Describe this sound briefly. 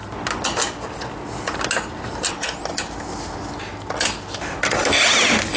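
Car wheel going back on the hub: scattered metallic clicks and clinks as the lug nuts are threaded onto the studs.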